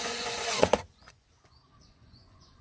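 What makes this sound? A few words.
electric screwdriver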